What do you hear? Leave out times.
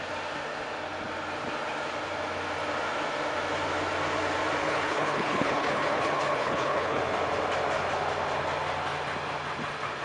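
Freight train hauled by two diesel locomotives passing.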